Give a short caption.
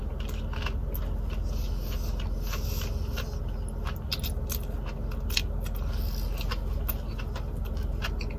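A person chewing mouthfuls of a sub sandwich close to the microphone, with many small crisp crunches and clicks throughout, over a steady low hum.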